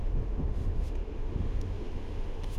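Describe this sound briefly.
Wind buffeting a phone's microphone, a steady low rumble that hardly changes.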